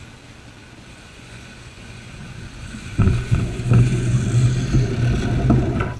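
Meccano model pickup truck's drive motor and gearing running as the truck rolls toward and past the camera: a low, steady hum that grows louder as it approaches, loudest from about three seconds in with several knocks and rattles, then fading near the end.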